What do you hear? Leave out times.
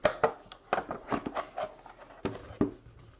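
Trading cards and a small cardboard pack box being handled.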